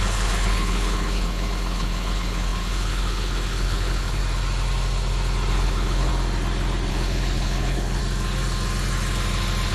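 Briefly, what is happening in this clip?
Porsche 996 Carrera 2's 3.4-litre water-cooled flat-six engine idling steadily.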